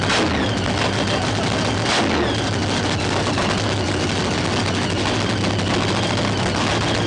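Nostalgia funny car's nitro-burning V8 cackling at idle through open zoomie headers: a loud, rapid, crackling rattle. There is a sharper crack just under half a second in and another about two seconds in.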